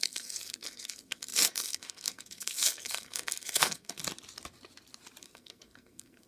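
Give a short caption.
A foil trading-card pack wrapper being torn open and crinkled.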